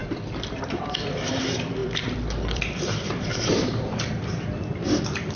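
Close, wet eating sounds: chewing and mouth smacking, with fingers working rice and food on plates, as many short sharp clicks.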